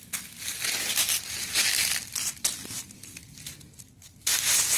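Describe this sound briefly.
Dry fallen leaves crunching and rustling in irregular bursts as they are stirred and pawed through by a tabby cat.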